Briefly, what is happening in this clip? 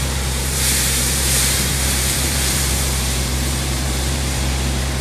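Fire hose stream spraying onto a burning fuel spill: a steady rush of spray over a low, steady engine hum, with wind buffeting the microphone.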